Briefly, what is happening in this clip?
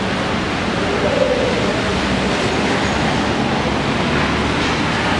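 Steady heavy rain falling on a flooded road, an even hiss.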